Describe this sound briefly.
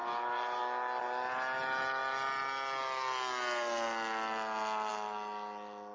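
A 1/4 scale Messerschmitt Bf 109 G model's DA-85 twin-cylinder two-stroke petrol engine and propeller making a low flyby.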